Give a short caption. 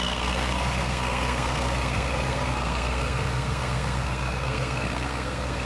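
Fiat 80-66 DT tractor's diesel engine running steadily as it works a flooded paddy with cage wheels and a rotavator. The sound fades gradually as the tractor moves away.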